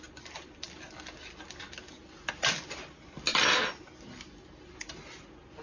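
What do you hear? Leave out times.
Sharp plastic clicks and clatter as a Zebra ZC100/300 card printer's feeder assembly is pried apart at its locking tabs and its small parts are handled.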